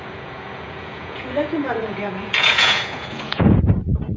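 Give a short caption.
Kitchen handling at a flat iron frying pan with a sandwich cooking on it, over a steady low background.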